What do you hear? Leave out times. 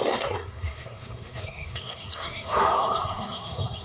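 Scattered sharp metallic clinks and clatters of steel hand tools and gearbox parts being handled, with a few louder knocks of metal against metal.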